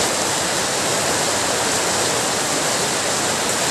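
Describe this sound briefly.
Heavy rain falling steadily: a loud, dense, even hiss of water.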